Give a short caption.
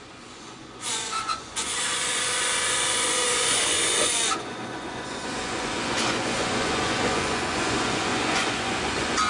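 QMJ4-30 mobile concrete block machine running.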